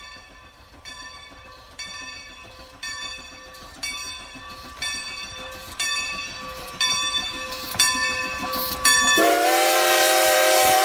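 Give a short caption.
Strasburg Rail Road No. 90, a 2-10-0 Decapod steam locomotive, approaching with its exhaust chuffing in an even beat that grows steadily louder.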